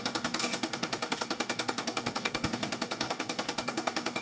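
Air-over-hydraulic shop press pump chattering in fast, even pulses, about eleven a second, as the press pushes a new wheel bearing into a cast-iron spindle.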